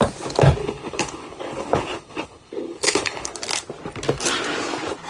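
Cardboard gift box being opened and handled: several sharp knocks and taps, the loudest just under half a second in, then a stretch of rustling and crinkling of packaging.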